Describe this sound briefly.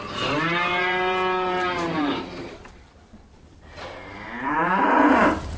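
Cattle mooing close by: three long moos.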